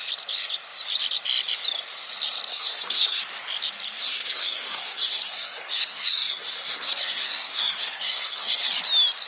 Baltic Sea, Nordstrand Dranske, Rügen - Bank swallows full on
A swallows breeding colony in the sandy cliffs at the wild northern beach
Olympus LS11, AB_50 stereo setup with a pair of pluginpowered PUI-5024 diy mics
30 May 2021, 19:20